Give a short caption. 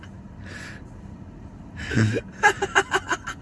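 Stifled laughter, snickering in quick breathy pulses.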